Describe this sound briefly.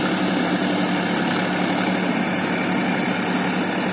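Powertrac tractor's diesel engine running steadily under load while it drives a rotavator through flooded paddy mud, slowly growing fainter.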